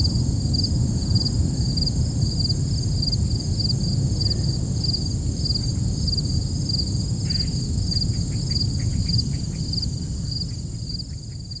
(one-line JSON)
{"title": "Queeny Park, Town and Country, Missouri, USA - Emergency Locator 25", "date": "2022-08-19 19:28:00", "description": "Recording from emergency locator 25", "latitude": "38.62", "longitude": "-90.49", "altitude": "195", "timezone": "America/Chicago"}